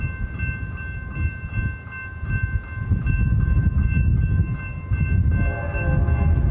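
Grade-crossing warning bell ringing in quick, even strokes under a low rumble. About five and a half seconds in, the approaching BNSF GE ES44C4 locomotive's air horn joins with a held chord.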